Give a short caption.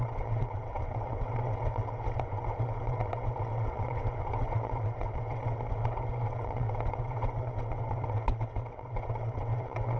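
Steady wind buffeting and road rumble picked up by a handlebar-mounted GoPro Hero 4 on a moving bicycle, a loud, unbroken low rumble.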